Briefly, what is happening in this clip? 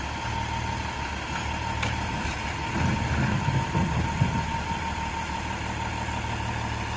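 Diesel garbage truck with a McNeilus Autoreach automated side-loader running steadily, with a constant thin whine over the engine drone.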